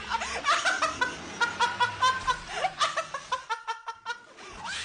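A woman laughing hard in quick, high-pitched cackling bursts, fading near the end into a longer breathy sound.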